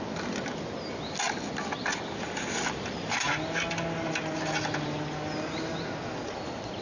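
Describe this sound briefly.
Outdoor ambience.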